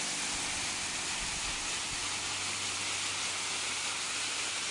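Waterfall, water falling onto rock and splashing into a shallow pool: a steady, even rush of falling water.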